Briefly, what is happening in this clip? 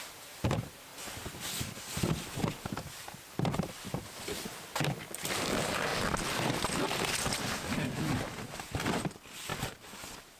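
Gear being packed into a dog sled's fabric sled bag.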